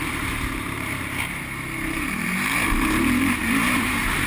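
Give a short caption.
Sport quad (ATV) engine revving up and dropping back over and over as it is ridden hard through the corners and straights of a dirt motocross track.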